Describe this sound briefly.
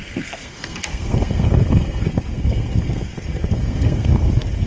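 Wind gusting across the microphone.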